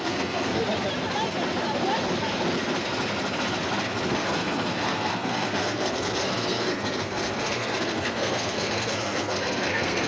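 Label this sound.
roller coaster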